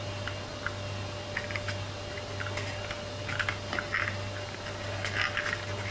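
Scored patterned paper crackling and clicking faintly as fingers fold and press its creases into line: scattered small, irregular clicks, busiest past the middle, over a low steady hum.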